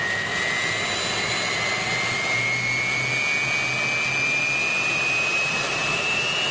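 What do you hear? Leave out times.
Westinghouse J34 turbojet engine starting on a test stand: a loud rushing noise with a whine that climbs steadily in pitch as the engine spools up after light-off.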